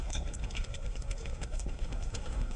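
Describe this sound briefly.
Eating sounds.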